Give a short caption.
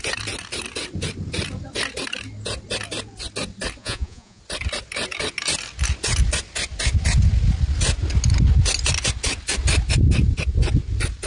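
Aerosol can of high-temperature matte black spray paint hissing in bursts as it is sprayed onto a motorcycle engine's cylinder and cases.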